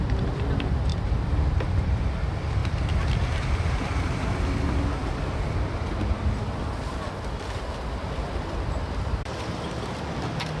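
Busy street-market background noise: a steady low rumble like nearby traffic, with indistinct voices and a few light clicks near the end.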